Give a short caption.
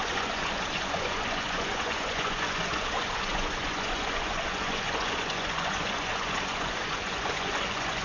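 A shallow stream running steadily over rocks, an even, unbroken sound of flowing water.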